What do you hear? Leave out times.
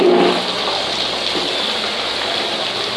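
Coated chicken legs deep-frying in hot oil in a large metal karahi: steady sizzling and bubbling.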